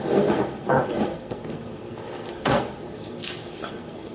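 Knocks and clatters of kitchen things being handled, with a sharp knock about a second in and a louder one a little later, as a plastic cutting board is fetched.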